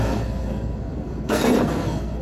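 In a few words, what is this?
bar clatter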